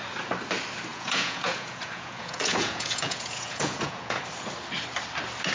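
Irregular metallic clinks and knocks of hand tools and metal parts while the intercooler pipe clamp is worked loose, the loudest a sharp clank a bit under three seconds in.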